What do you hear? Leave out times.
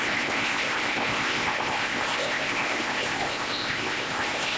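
Small, shallow brook running low, trickling and babbling over rocks.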